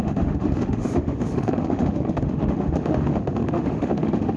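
Fireworks going off in a continuous dense barrage: many pops and bangs run together over a steady low rumble.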